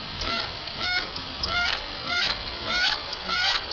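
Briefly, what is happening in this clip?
A duck giving a quick series of about seven rising, squealing calls over a steady rushing noise.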